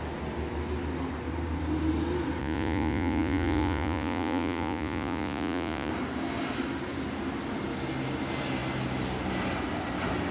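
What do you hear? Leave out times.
Airbus A320neo jet engines on final approach.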